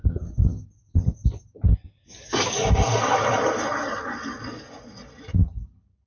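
Water from a garden-hose spray nozzle being forced into the engine's coolant hose fitting to flush out the cooling passages. A few short sharp bursts come first, then a steady rush of water for about three seconds that fades and ends with a thump.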